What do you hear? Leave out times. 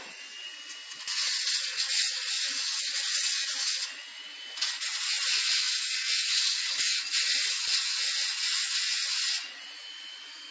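Handheld rotary tool with a small bur grinding old glue and glass remnants out of the metal sleeve of a curing light's light guide.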